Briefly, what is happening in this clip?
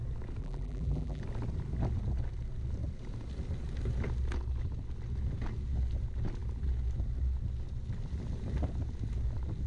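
Wind buffeting the microphone of a camera on a moving bicycle, a loud steady low rumble, with scattered clicks and crunches from the tyres and the bike rattling over a gravel road.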